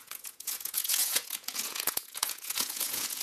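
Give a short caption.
Cellophane shrink wrap being torn open and crumpled off a CD jewel case.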